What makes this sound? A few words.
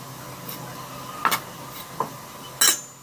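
knife chopping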